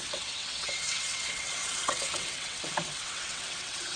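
Raw steak sizzling as it goes into a hot, oiled nonstick pan, the hiss building slightly about a second in. A wooden spatula knocks against the pan a few times.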